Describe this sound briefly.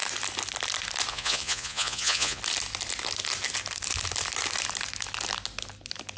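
Crinkling and rustling of a foil-lined plastic Oreo snack-pack wrapper as it is handled and torn open by hand.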